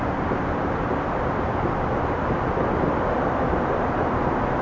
suburban wind
The sounds of the wind and ambience in a residential area.